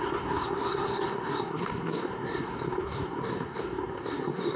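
A small bird calling faintly: a steady run of short, high chirps, about three a second, each dipping slightly in pitch. There is a single faint click a little under two seconds in.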